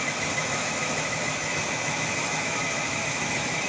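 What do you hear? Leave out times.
Cummins ISB 5.9L common-rail inline-six diesel idling steadily on a test run, with a steady high whine running along with it.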